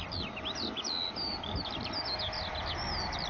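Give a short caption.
Small birds chirping and warbling rapidly and continuously, over the steady hum of a distant tractor and round baler at work.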